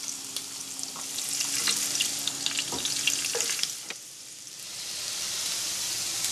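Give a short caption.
Food sizzling in a frying pan on a gas stove, with a few sharp clicks of a utensil against the pan.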